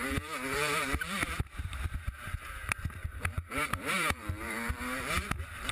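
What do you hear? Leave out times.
Yamaha YZ125 two-stroke single-cylinder engine revving hard and backing off over and over, its pitch sweeping up and down through the gears. Heavy wind rumble on the helmet-mounted camera.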